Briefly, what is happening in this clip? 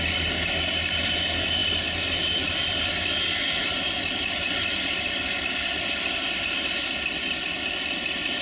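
GM class 64 diesel-electric locomotive's engine running steadily as it moves slowly away.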